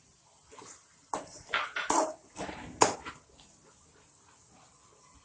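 A spatula scraping and knocking against a metal pan as thick halwa is stirred: a run of short scrapes and clicks, the sharpest knock about three seconds in.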